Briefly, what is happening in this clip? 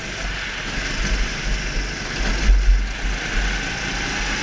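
Go-kart engine running through a lap, its pitch rising and falling as the kart accelerates and slows for corners, with bouts of heavier low rumble.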